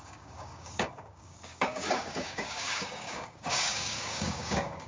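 Corner braces of a pop-up camper being stacked and slid in under the kitchen table: a few sharp knocks, about a second apart early on, amid scraping and rubbing that gets louder near the end. The sound cuts off suddenly just before the end.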